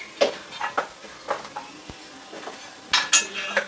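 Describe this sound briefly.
Light, irregular metallic clinks and knocks of hand tools and fittings against the steel body panels of a car being worked on by hand.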